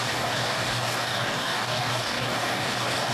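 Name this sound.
water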